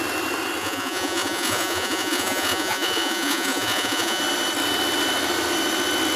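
Electric hand mixer running at a steady speed, its twin beaters whipping cream and sugar in a glass bowl. There is a steady high motor whine, which starts to wind down at the very end.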